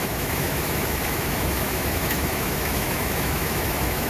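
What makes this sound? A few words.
rain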